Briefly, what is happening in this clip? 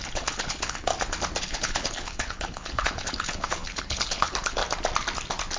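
So Slime plastic cup with water and slime powder inside being shaken hard by hand to mix the slime, giving a fast, continuous clicking rattle.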